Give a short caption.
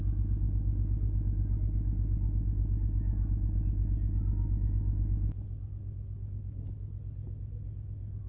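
A motor ship's diesel engines running with a steady low throb, heard from the open deck as the ship gets under way.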